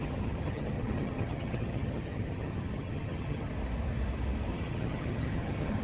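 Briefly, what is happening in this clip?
Freight train's open-top hopper and gondola cars rolling past, a steady rumble of steel wheels on rail.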